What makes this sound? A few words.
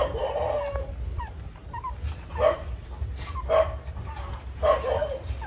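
dog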